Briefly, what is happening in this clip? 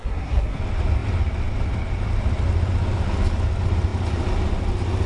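Hitachi diesel-electric locomotive's engine running with a deep, steady rumble as it rolls slowly past.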